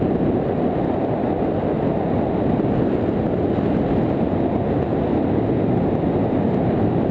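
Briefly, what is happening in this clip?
Paramotor trike's engine and rear propeller running steadily in flight, mixed with heavy wind rush on the microphone.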